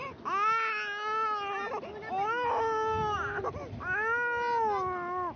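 Infant crying: a run of about four long, high-pitched cries, each a second or more long, with short gasps for breath between them.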